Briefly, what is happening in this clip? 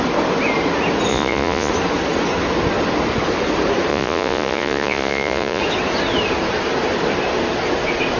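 Steady rushing water of a forest stream or waterfall, at an even level, with a few short high chirps over it.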